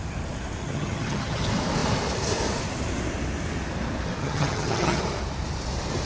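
Surf washing on the beach in slow swells, with wind on the microphone.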